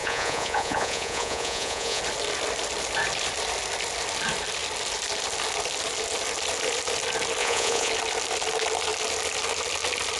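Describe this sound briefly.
Water leaking from the expansion joints of the large Tajo–Segura transfer pipes, dripping and spattering onto the ground below as a steady crackling hiss full of fine ticks.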